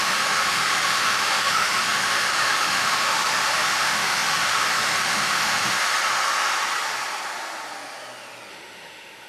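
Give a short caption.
An electric grinder with a small mounted stone spinning fast and grinding the inside of the jaws of a Pratt Burnerd 3-jaw chuck turning on a Myford ML7 lathe, to take the bell-mouthed wear out of the jaws.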